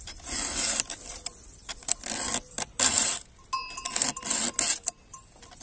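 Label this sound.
file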